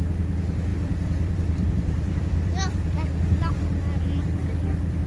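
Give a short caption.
Boat engine running with a steady low drone, heard from on board while the vessel moves over calm water.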